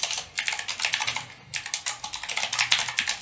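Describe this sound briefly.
Typing on a computer keyboard.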